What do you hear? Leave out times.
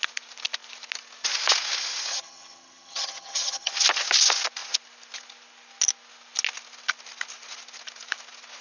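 Molding sand being scraped and brushed off the top and rim of a wooden casting flask by hand, in short gritty scrapes and rubs with quiet gaps between, plus a few light clicks.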